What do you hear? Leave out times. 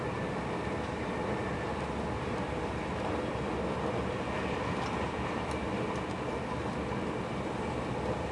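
Steady running noise heard inside a TGV passenger car moving at speed, an even rumble and rush with a few faint clicks scattered through it.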